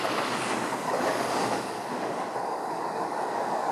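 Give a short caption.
Keio 7000-series electric commuter trains running across a steel-girder railway bridge and along the track past close by, a steady train noise of wheels on rail.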